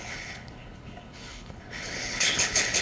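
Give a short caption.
Handling noise: clothing and backpack straps rubbing and rustling close to a body-worn camera, in irregular bursts, with scattered sharp clicks and knocks as things are moved about.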